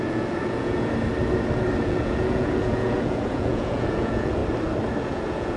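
Segway personal transporter rolling along, a steady hum and light whine from its electric drive over the low, even rumble of a large hall.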